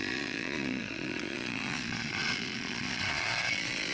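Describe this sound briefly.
Pit bike's small single-cylinder four-stroke engine under riding load, revving up through the gears again and again and dropping back between runs. A steady rushing noise of wind and tyres runs along with it.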